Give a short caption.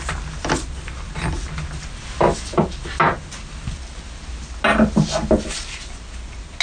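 Metal hand tools and a brass part handled on a wooden workbench: a few sharp knocks and metal clinks.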